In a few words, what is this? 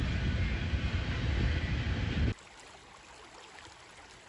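wind, stream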